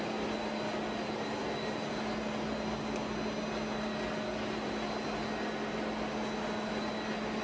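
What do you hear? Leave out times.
Combined rice mill running.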